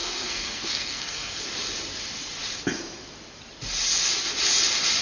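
Salt-water-soaked pad sizzling and hissing under an etching electrode as current passes into a steel plate during electro-etching. The hiss drops away for about a second some two and a half seconds in, then comes back louder.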